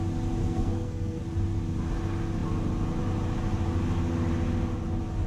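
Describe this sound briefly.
Caterpillar excavator's diesel engine and hydraulics running steadily, heard from inside the operator's cab as the machine moves, with a low rumble and a steady held tone above it.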